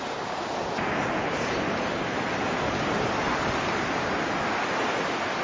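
Ocean surf washing on a beach, a steady rush of noise that swells about a second in.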